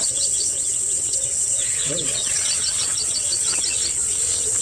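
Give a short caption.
Outdoor scrubland ambience: a steady high-pitched insect drone.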